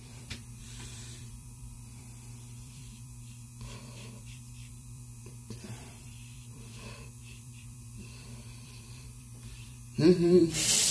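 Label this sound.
faucet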